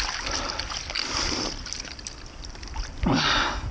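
Water splashing and sloshing around a landing net holding a brown trout in shallow creek water, with the loudest splash about three seconds in.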